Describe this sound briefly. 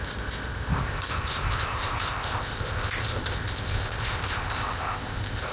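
Paintbrush scrubbing dry paint onto a painting surface in many quick, short strokes: a faint, uneven scratching.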